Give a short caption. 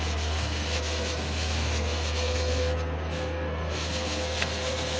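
Hydraulic gear pump housing rubbed by hand on an abrasive sheet, lapping its face flat.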